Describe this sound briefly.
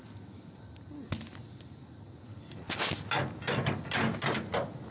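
Rustling and scuffing handling noise from a phone carried close against the body.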